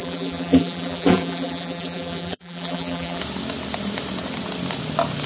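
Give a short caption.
Red oncom sizzling as it fries in a nonstick wok and is stirred with a wooden spatula, the spoonful of added water cooking off as the oncom starts to dry.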